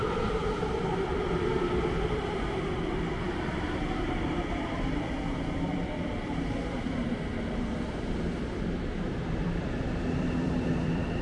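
Tsukuba Express electric train at the platform, its motor whine falling steadily in pitch over several seconds as the train slows, over a steady rumble. Near the end a new whine starts rising in pitch as a train begins to pull away.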